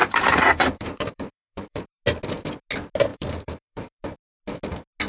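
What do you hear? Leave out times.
Short clicks, taps and scrapes from a screwdriver and small plastic parts being handled while a small fan's terminal block is wired.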